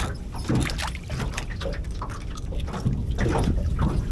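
Small waves lapping and sloshing against a boat hull, with a steady low rumble of wind. Scattered clicks and a sharper knock about a second in come from handling a caught catfish and a fish grip.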